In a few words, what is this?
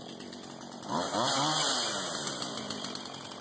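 chainsaw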